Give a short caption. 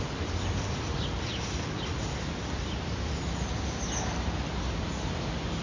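Steady low outdoor background rumble with a few faint, short bird chirps scattered through it.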